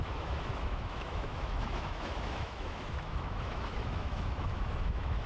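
Wind buffeting the microphone in a steady low rumble, over the hiss of small waves washing against shoreline rocks.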